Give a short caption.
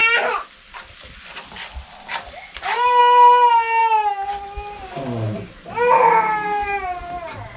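A cat meowing repeatedly.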